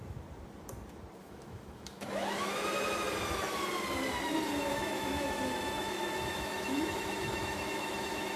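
Ninja Creami ice cream maker starting its mix-in cycle about two seconds in: the motor whine comes in suddenly, rises briefly in pitch and settles into a steady high whine as the paddle churns candy pieces into the frozen pint.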